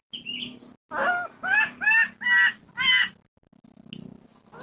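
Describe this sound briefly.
Baby macaque crying.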